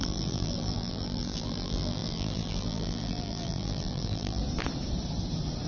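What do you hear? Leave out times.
A spoon stirring in a glass French press with faint light ticks.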